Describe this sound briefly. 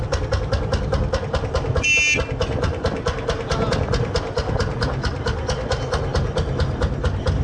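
Lanz Bulldog tractor's single-cylinder hot-bulb two-stroke engine chugging as it drives past, its exhaust beats rapid and evenly spaced.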